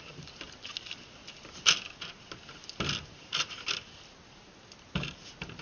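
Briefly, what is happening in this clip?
Scattered knocks, scuffs and rustles as a canoe is hoisted up onto a portager's shoulders, with boots shifting on rocky ground.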